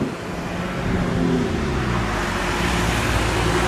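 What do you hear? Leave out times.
Airbus A330-900neo's twin Rolls-Royce Trent 7000 turbofans at takeoff thrust: a loud jet roar that builds as the airliner rolls down the runway, lifts off and climbs past.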